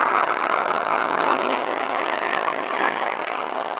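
Steady rushing jet noise of L-39 Albatros jet trainers flying aerobatics overhead at a distance.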